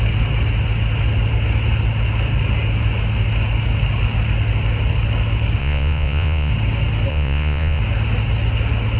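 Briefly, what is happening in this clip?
Steady low hum under faint even background noise.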